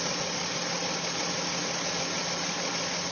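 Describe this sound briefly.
2001 Ford Escape's 3.0 L Duratec V6 idling steadily in the engine bay, an even hum under a constant high hiss, with no revving.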